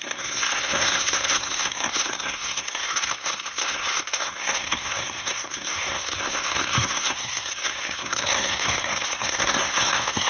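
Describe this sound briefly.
Clear plastic bags of diamond-painting drills crinkling and rustling as they are handled and packed into a larger plastic bag, with a steady stream of small clicks and crackles.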